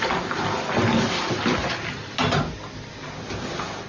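A steam iron is pushed and slid over a camouflage uniform shirt on an ironing board, rustling the fabric. About two and a half seconds in, the iron is set down with a single sharp clunk, followed by quieter handling of the shirt.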